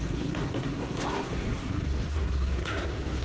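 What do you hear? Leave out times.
Meat and tomatoes sizzling as they fry in an aluminium pot over a wood fire, with a metal skimmer clinking and scraping against the pot as the food is stirred.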